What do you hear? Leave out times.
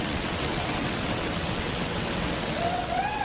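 Waterfall roaring steadily as the river pours over a rock ledge.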